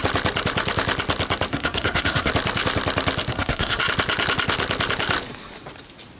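Hand rubbing fast back and forth over a paper towel pressed onto a painted leaf, printing the leaf onto paper: a rapid, even scrubbing rhythm of about eight strokes a second that stops about five seconds in.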